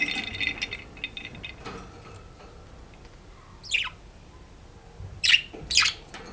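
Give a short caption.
Budgerigars chirping: a few short chirps that fall steeply in pitch.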